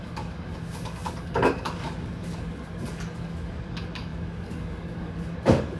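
Kitchen clatter: two short knocks, the second one louder and heavier, over a steady low hum.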